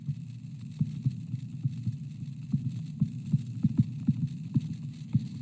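Stylus tapping and sliding on a touchscreen while handwriting, as light irregular clicks a few times a second, over a steady low hum.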